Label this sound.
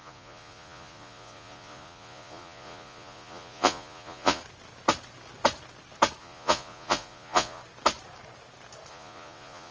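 clicks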